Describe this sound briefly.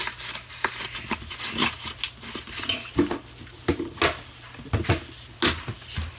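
Hands handling small items from a box of makeup: irregular clicks and light knocks with faint rustling.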